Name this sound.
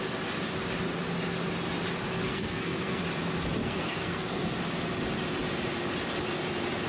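jet engine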